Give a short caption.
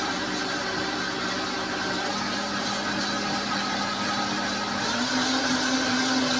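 Countertop blender motor running steadily, blending a thick green smoothie of greens, fruit and water.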